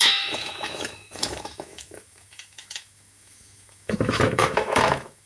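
A metal spoon clinks with a ringing note against a stainless steel pot, then scrapes and taps among whole peppers for a second or two. After a pause, a louder, noisier burst of clattering and handling lasts about a second near the end.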